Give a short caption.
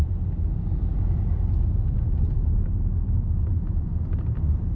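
Steady low rumble of a car's engine and tyres on the road, heard from inside the cabin.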